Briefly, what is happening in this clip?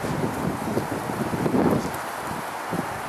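Wind buffeting the microphone in gusts, with a few sharp clicks.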